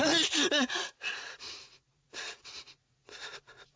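A man's voice-acted laugh trailing off in the first second, then ragged, labored breathing: six or seven short gasping breaths, over a faint low hum.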